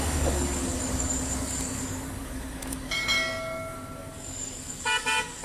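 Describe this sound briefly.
Road traffic running steadily, with car horns.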